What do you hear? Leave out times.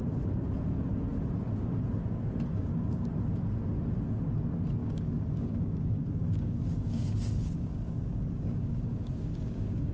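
Car driving along a snowy road, heard from inside the cabin: a steady low engine and tyre rumble.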